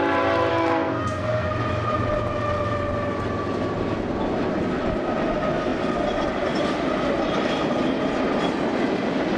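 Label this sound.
locomotive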